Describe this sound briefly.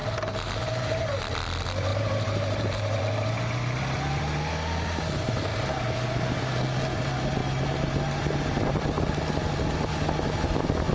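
Kawasaki Zephyr 550's air-cooled inline-four engine running as the motorcycle is ridden, under a steady rush of noise.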